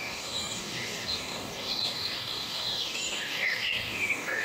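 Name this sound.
songbird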